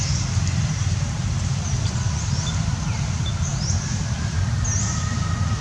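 Outdoor ambience of birds chirping in short, high sweeps every second or so, over a steady low rumble.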